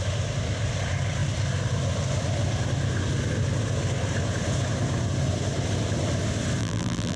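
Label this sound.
diesel locomotive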